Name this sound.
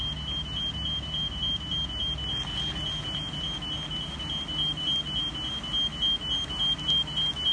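vehicle beeper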